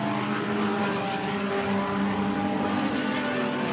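GT3 race cars' engines running at speed on track, a steady, even engine note whose pitch drifts only slightly.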